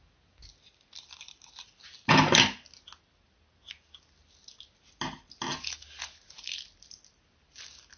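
Thin plastic bag of clear slime crinkling and crackling as it is handled, snipped open with scissors and squeezed out. The loudest crackle comes a little after two seconds in, with another cluster of crinkles in the second half.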